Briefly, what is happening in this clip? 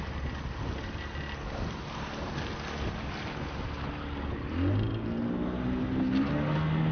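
Small outrigger fishing boat's engine running under way, with water rushing past the hull.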